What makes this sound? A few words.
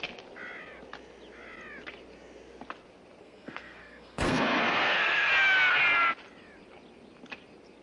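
gunshot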